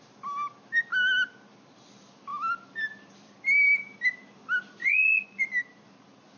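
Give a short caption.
Pet cockatiel whistling a learned tune: a long string of short, clear notes that slide up and down, grouped in phrases with brief pauses, some of them runs of repeated notes on one pitch.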